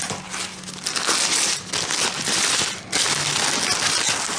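Paper wrapping crinkling and rustling in several bursts as it is unfolded from around a potted orchid.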